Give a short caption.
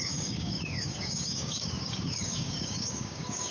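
Outdoor ambience of insects chirping in a steady pulsing rhythm.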